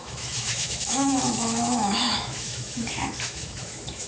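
A woman's voice making one drawn-out wordless sound, about a second long, starting about a second in, over a steady low hum.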